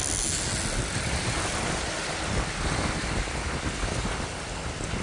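Wind buffeting the microphone: a steady, uneven low rumble with a hiss over it.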